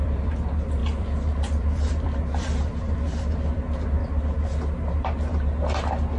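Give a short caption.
Close-miked eating sounds: chewing, lip smacks and small wet clicks from people eating with their hands, over a steady low hum.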